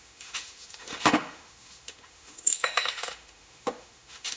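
Steel brake-pad slide clips being pried off a cast-iron brake caliper bracket with a small screwdriver: a sharp metal snap about a second in, then a cluster of light metallic clinks with a brief ring about three seconds in, and a few more clicks near the end.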